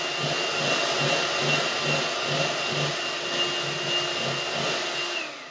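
Electric hand mixer whipping double cream in a glass bowl, the motor running with a steady whine and a regular pulse about twice a second as the beaters churn the cream. About five and a half seconds in it is switched off and winds down, its pitch falling as it fades out; the cream has reached soft peaks.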